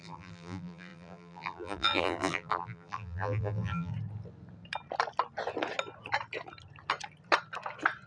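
Slurping of instant noodles and chopsticks clinking against glass bowls, in irregular bursts, as children eat fast.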